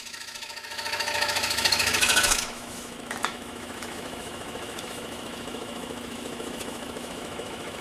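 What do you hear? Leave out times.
Scroll saw running, its blade cutting through stacked thin basswood.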